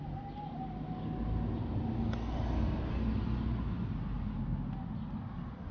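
A motor vehicle driving past, its engine and road noise swelling to a peak about three seconds in and then fading slowly.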